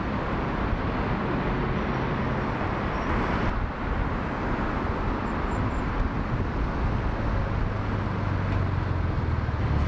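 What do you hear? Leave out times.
Steady street traffic noise with cars driving past.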